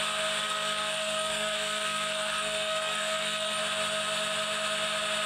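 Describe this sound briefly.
Steady whine of a radio-controlled model aircraft's electric motor and propeller, heard close from the onboard camera.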